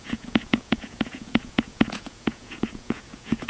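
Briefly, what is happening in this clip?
A pen writing on paper close up, its nib making quick short scratching strokes.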